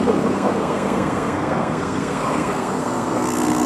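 Steady road and wind noise from riding an electric scooter in traffic.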